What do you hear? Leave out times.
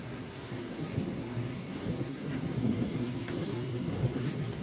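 Heavy summer thunderstorm.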